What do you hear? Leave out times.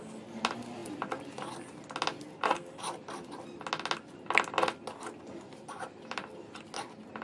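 A small brush scratching and dabbing as clear finish is brushed onto a wooden hammer handle. A few light taps come first.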